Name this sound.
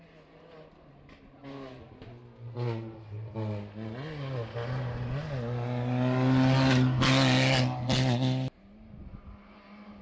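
rally car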